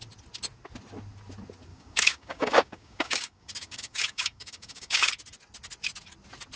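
Aerosol can of penetrating oil sprayed onto stuck bolts on a scooter's front fork to free them. It hisses in many short bursts starting about two seconds in, after a few light clicks.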